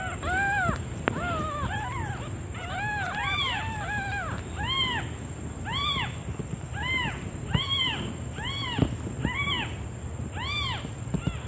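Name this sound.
kitten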